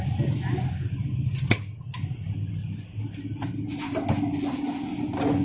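A polystyrene foam takeaway box being handled and french fries scooped into it by hand: two sharp clicks about one and a half seconds in, then light crinkly rustling and scraping. A steady low hum runs underneath.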